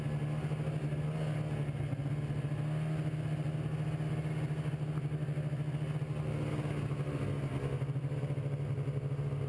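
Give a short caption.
Arctic Cat snowmobile engine running steadily under way.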